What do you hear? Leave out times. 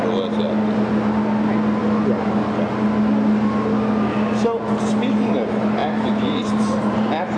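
A man talking in conversation, over a steady low hum.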